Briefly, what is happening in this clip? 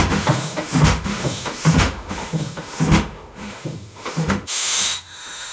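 Old Kromhout hot-bulb marine engine running with a slow, regular thumping beat.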